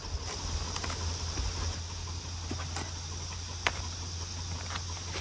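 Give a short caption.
Insects chirring steadily in a high, thin band, with scattered light clicks and taps.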